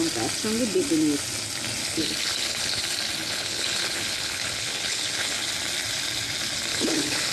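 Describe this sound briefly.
Potato, drumstick and raw banana pieces sizzling as they fry in oil in a steel kadai, with a spice paste added and stirred in with a metal spatula.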